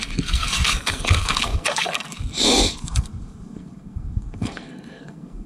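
Largemouth bass going back into an ice-fishing hole: water splashing and sloshing in the hole for about two and a half seconds, followed by a short hiss.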